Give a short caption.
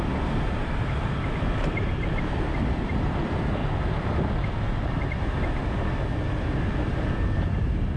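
Wind buffeting the microphone on a moving bike, over steady road noise.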